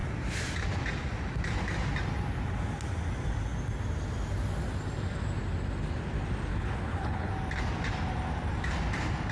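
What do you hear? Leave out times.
Steady traffic rumble from the road and the highway overhead, with a truck passing along the road. A few short sharp knocks stand out.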